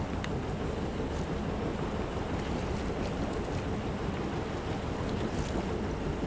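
Wind buffeting the microphone: a steady low rumble with hiss above it.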